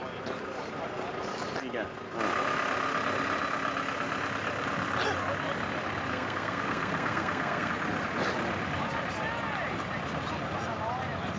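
Outdoor crowd chatter with a motor vehicle engine running at idle; the whole sound jumps suddenly louder about two and a half seconds in and stays there.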